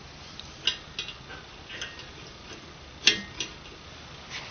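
Light metallic clicks and taps as a hairpin R-clip and pin are fitted where a truck mounts to a steel tender frame. There are a handful of scattered sharp ticks, the loudest about three seconds in.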